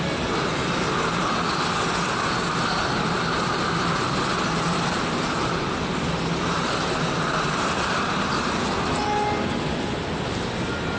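Steady low rumbling background noise of a large indoor hall, with a hiss that swells twice.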